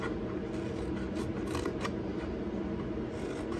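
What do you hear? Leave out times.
Scissors snipping the corners off scored cardstock flaps: a few short, faint snips spread apart.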